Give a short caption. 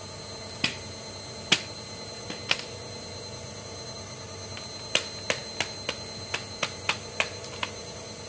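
Irregular sharp plastic clicks from fidget toys being handled and turned, such as a rainbow puzzle ball, over a steady faint high whine.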